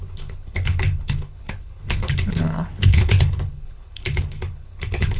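Typing on a Levinson mechanical keyboard with clicky Gateron Blue switches: sharp keystroke clicks in short quick runs with brief pauses between them.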